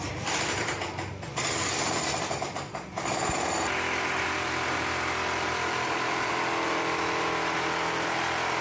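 Electric jackhammer running on the building site: two short bursts in the first three seconds, then a steady run with an even hammering buzz that stops abruptly at the end.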